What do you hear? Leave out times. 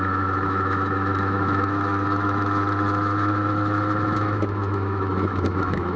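Motorcycle engine running as the bike rides along, heard from on board.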